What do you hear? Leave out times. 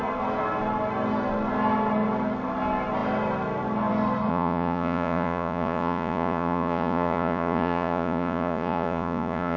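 Several church bells ringing together in a continuous peal, their tones overlapping without a break.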